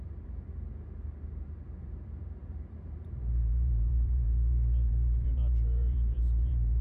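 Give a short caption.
Steady road and tyre noise inside the cabin of an Infiniti Q50 Red Sport driving on a snow-covered highway.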